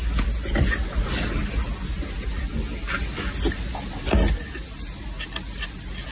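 Hand embroidery on fabric stretched in a hoop: faint scratchy rustling of the needle and thread drawn through the taut cloth. One short sharp knock about four seconds in.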